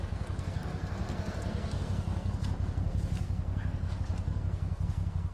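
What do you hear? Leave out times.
Quad bike (ATV) engine running steadily at low revs, with a fast even pulse and no rise or fall in pitch.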